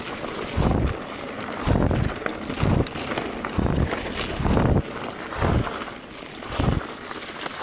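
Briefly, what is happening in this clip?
Mountain bike ride on a dirt singletrack heard close to a body-mounted camera.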